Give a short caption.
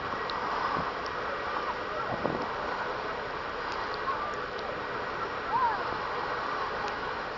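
Beach ambience: faint distant voices of beachgoers over a steady wash of bay water and light breeze.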